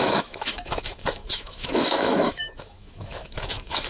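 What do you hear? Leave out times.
Close-miked eating of spicy noodles and sausage: wet chewing and mouth clicks throughout.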